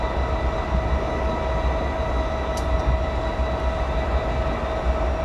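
Norfolk Southern EMD SD60I diesel locomotive, its two-stroke V16 engine running with a steady low rumble and a steady high whine over it. A short click comes about two and a half seconds in.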